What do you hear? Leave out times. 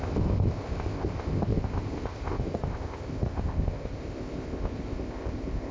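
Wind buffeting the microphone, a gusty low noise, over the steady wash of ocean surf breaking on the beach.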